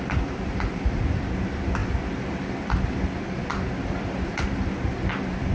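Pink square silicone pop-it fidget toy having its bubbles pressed in by a finger one at a time, giving small sharp pops. There are about seven, roughly a second apart.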